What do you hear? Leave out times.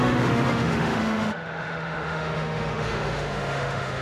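Spitfire and Hurricane fighters flying past together overhead: the steady drone of their Rolls-Royce Merlin V12 engines, the pitch sliding slowly as they pass.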